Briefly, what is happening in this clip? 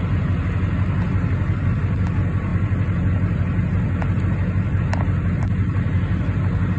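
Chevrolet Duramax LBZ 6.6-litre V8 turbo-diesel idling steadily on its programmed high idle, at about 700 rpm just after a cold start, heard from inside the cab.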